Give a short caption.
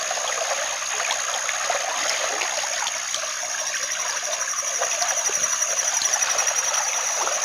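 Small stream running over shallow rapids, a steady even rush of water, with a thin steady high tone above it.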